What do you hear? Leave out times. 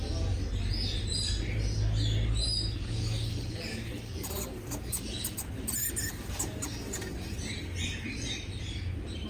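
Dwarf hamsters moving and scrabbling in wood-shaving bedding.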